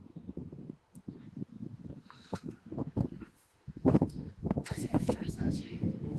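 Indistinct, muffled talking that grows louder about two-thirds of the way through.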